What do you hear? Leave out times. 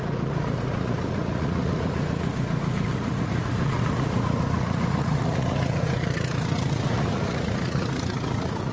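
A pair of Class 20 diesel locomotives, each with an English Electric eight-cylinder engine, working hard up a bank. They grow steadily louder as they approach and pass, with the coaches they haul following behind.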